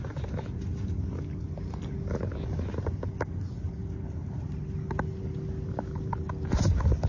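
Dogs moving about close to the microphone on grass, with scattered light clicks and rustles, and one short loud burst about six and a half seconds in.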